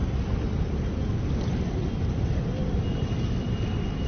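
Steady low rumbling outdoor background noise with no distinct events; a faint, thin, high steady tone joins about three seconds in.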